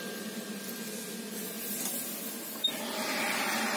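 Steady low mechanical hum of the coal boiler's auger feeder drive, its electric motor and gearbox running. A sharp click comes about three seconds in, followed by a broader rushing sound of the burner fire.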